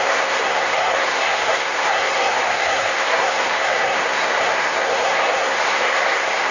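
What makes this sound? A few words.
car engine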